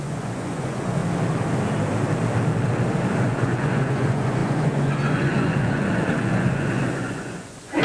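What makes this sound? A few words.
car, applause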